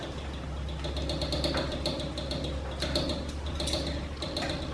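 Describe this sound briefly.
Plastic quick-connect water-pipe fitting being done up by hand.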